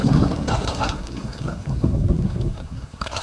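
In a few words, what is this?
wind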